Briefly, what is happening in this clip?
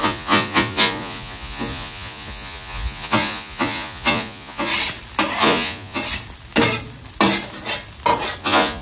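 Metal griddle spatulas scraping, chopping and pushing fried rice across a hot flat-top griddle in a quick, irregular run of strokes, over the steady sizzle of the rice frying in garlic butter.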